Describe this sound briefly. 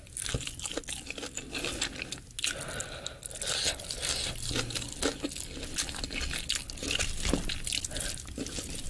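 Close-miked eating sounds: a person biting and chewing food in a continuous stream of small crunches and clicks.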